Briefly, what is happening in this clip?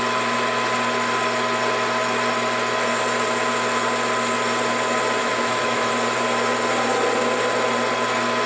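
Metal lathe starting abruptly and running steadily with a whine, its spindle turning a rifle barrel while a radius cutter is fed in to cut a thread relief groove.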